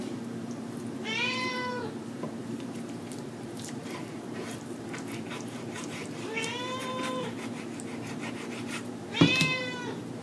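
A domestic cat meowing three times to beg for food, a few seconds apart. Each meow is under a second long and rises then falls in pitch, and the last is the loudest. Faint clicks of a knife slicing raw chicken on a plastic cutting board come between the meows.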